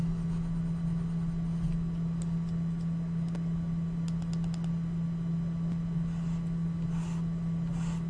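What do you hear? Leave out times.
Steady low electrical hum with a fainter high whine over it, from the recording setup. Scattered soft clicks run through it, typical of a computer mouse being clicked while editing.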